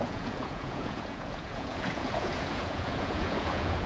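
Sea waves washing and splashing against concrete breakwater tetrapods, a steady rush that grows a little louder about halfway through, with wind buffeting the microphone.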